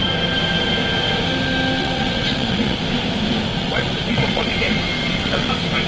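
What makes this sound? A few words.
background hum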